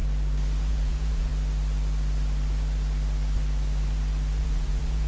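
Steady low electrical hum with a faint hiss, and a single short click about three and a half seconds in.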